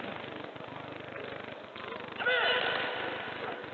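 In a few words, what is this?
shout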